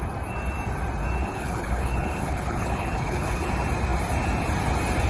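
NJ Transit Arrow electric multiple-unit train approaching on the main line, its low rumble and wheel noise growing steadily louder as it nears. A faint high beep repeats over it.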